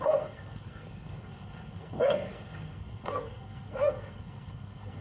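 Dog barking four times in short, sharp barks while the dogs chase each other in play; the second bark is the loudest.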